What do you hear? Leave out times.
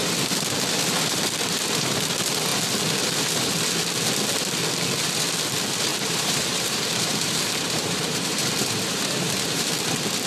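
Rain pelting the roof and windshield of a moving car, heard inside the cabin, mixed with steady tyre and road noise on the wet highway.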